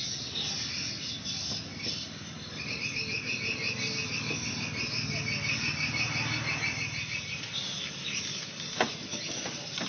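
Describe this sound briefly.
Crickets trilling in repeated pulsed bursts over a steady high insect hum, with scattered sharp clicks and knocks throughout.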